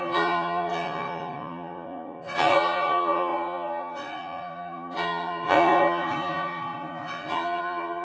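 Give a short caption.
The four largest bronze bells of a seven-bell Crespi peal from 1753, tuned D-flat, F, A-flat and the octave D-flat, swung full circle by hand.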